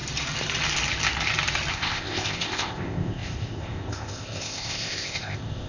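Water poured onto dried black chickpeas in a steel bowl, a splashing hiss. After a short break, about three seconds in, water is poured onto split chickpeas in a smaller steel tin, all over a low steady hum.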